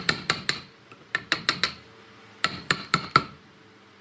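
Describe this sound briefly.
Wooden mallet striking a steel chisel in quick runs of sharp knocks with short pauses between, chopping out the thin slats of waste between saw kerfs in a timber post. Each blow has a brief ringing.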